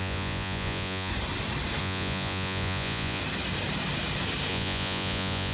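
Passenger cruise boat passing below: a steady low engine hum under the rushing hiss of its churning wake.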